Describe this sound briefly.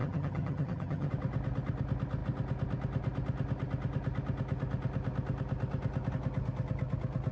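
1948 Field Marshall Series 2 tractor's single-cylinder two-stroke diesel engine running, its exhaust popping in a rapid, steady beat.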